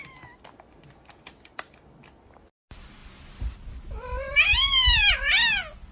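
Foil snack bag crinkling faintly with a kitten moving inside it, with a brief faint kitten mew. Then, after a cut, a cat gives a loud, drawn-out meow in two rising-and-falling parts, over low bumping.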